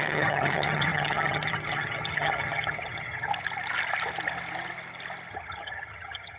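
Water splashing and trickling, with a low steady hum underneath, fading out gradually.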